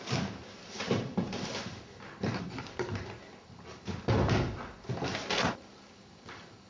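A wooden-seated chair with a metal frame being handled and moved on a stage floor: a series of knocks and scrapes, the loudest a sharp knock about four and a half seconds in.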